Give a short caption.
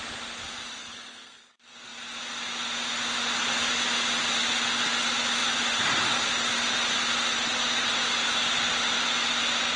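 Steady hiss of steam escaping from steam locomotives standing in a locomotive shed.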